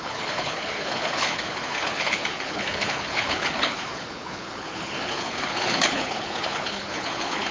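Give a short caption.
Plastic baby walker rolling on a hardwood floor: a continuous rattling rumble of its wheels that swells and fades as it moves.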